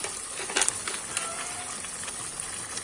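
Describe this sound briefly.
Yellow coconut-milk curry bubbling steadily in a wok.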